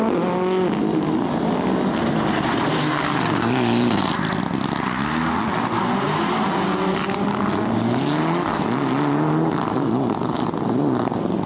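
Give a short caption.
Mitsubishi Lancer Evo IX rally car's turbocharged 2.0-litre four-cylinder engine revving hard through tight corners, its pitch climbing and dropping again and again as the driver goes on and off the throttle and shifts gear.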